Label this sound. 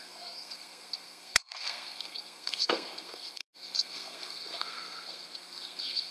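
birds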